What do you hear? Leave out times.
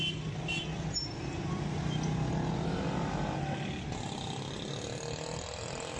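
Street traffic at a busy intersection: motorcycles, auto-rickshaws and cars running past in a steady mix of engine and road noise.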